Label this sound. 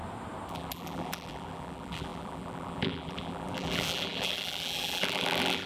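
cordless drill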